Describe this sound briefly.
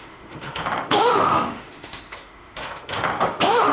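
Pneumatic impact wrench undoing the 12 mm top-cover bolts of an AX5 manual transmission.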